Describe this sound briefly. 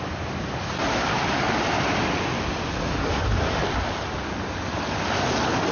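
Small waves lapping and washing up a sandy beach.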